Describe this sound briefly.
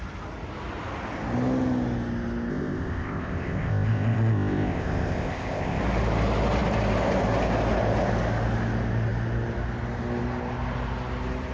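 Single-engine aerobatic propeller plane's piston engine and propeller droning overhead during a smoke-trailing display.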